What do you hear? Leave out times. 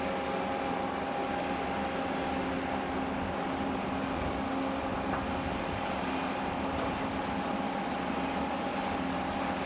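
Liebherr R980 SME front shovel's diesel engine and hydraulic system running steadily under load, with a constant whine, while it works the bucket.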